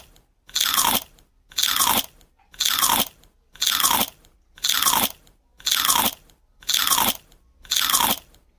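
Crunching bites into watermelon: nine alike crunches, evenly spaced about a second apart, each cut off sharply.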